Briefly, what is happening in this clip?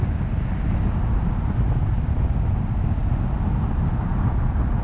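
Steady road and wind noise of a car driving at speed through a road tunnel, picked up by a microphone on the outside of the car. A constant low rumble of wind buffeting the microphone dominates, with a softer rushing above it.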